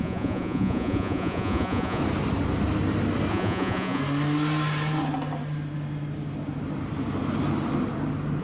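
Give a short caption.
Cars driving slowly past one after another, engines running at low revs with throttle blips.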